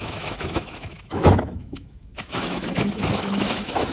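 Plastic snack packets crinkling as they are handled and pushed into a wooden drawer, with one sharp, loud knock about one and a half seconds in.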